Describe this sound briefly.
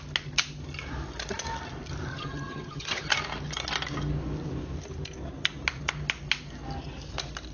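Brittle slabs of roasted multani mitti (fuller's earth clay) clicking and clinking against each other as they are handled and sorted.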